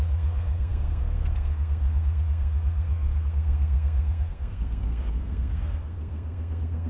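A narrowboat's engine running under way, a steady low throbbing rumble that eases a little about four seconds in.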